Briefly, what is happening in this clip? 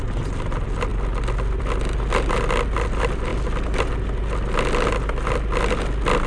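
A motorbike's engine running steadily as it rides over a rocky off-road track, with frequent rattles and knocks from the jolting.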